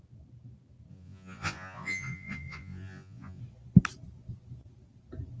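Handling noise: scattered light clicks and taps, a thin steady high tone for about a second starting about two seconds in, and a sharp knock about four seconds in as the camera is picked up and turned.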